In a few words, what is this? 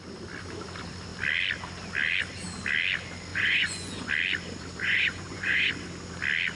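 duck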